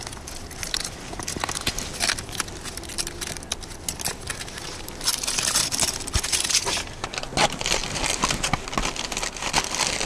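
Thin protective plastic film being peeled off the mirrored reflector panels of a GoSun Go solar oven: irregular crinkling and crackling with scattered small clicks.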